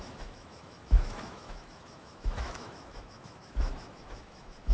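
Crickets chirping in a steady pulsing trill, with a dull low thump about every second and a quarter.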